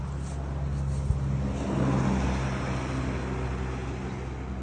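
Road traffic: a vehicle driving past, growing to its loudest about two seconds in and then fading.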